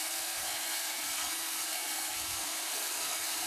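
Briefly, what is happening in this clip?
Three-head CNC wood lathe's router spindles engraving patterns into turning wooden balusters: a steady machine hum under a loud, even hiss of cutting wood.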